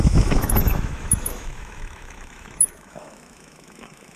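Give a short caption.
Mountain bike clattering over rough, boggy, churned-up trail, with the GoPro rattling in its mount.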